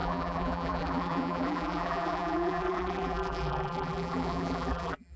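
Vintage green single-deck London bus (an RF-class AEC Regal IV) pulling away, its underfloor diesel engine running under load with a whine that rises slowly in pitch as it accelerates. The sound cuts off suddenly about four and a half seconds in.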